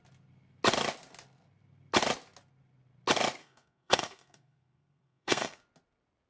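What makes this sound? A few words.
airsoft gun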